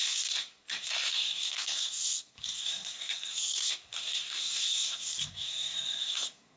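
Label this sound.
parchment paper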